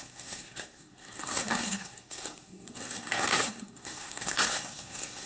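Clear plastic document sleeves and paper pages in a ring binder rustling and crinkling as they are turned, in several short bursts.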